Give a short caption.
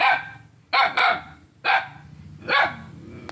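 Small dog barking at a neighbour: about forty short, sharp, high-pitched barks in runs of two to five with short pauses between them.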